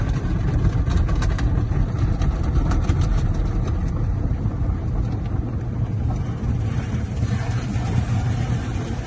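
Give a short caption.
Automatic tunnel car wash heard from inside the car's cabin: a steady low rumble of the wash machinery and water.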